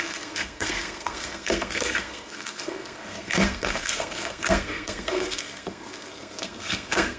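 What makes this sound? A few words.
slime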